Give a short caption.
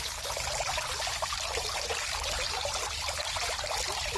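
Steady, even rushing like running water, with no breaks.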